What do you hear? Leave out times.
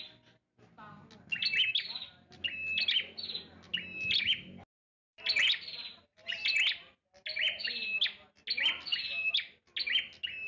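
Caged ciblek merah (red-headed prenjak) giving its agitated fighting ('tarung') call.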